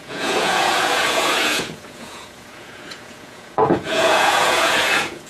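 Wooden hand plane smooth-planing quilted bigleaf maple: two long strokes shearing off fine shavings, each about a second and a half. There is a sharp knock just before the second stroke.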